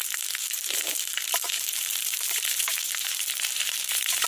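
Hot oil sizzling and crackling steadily in an iron kadai, with rapid dense pops, as a heap of onion and red chilli paste fries in it.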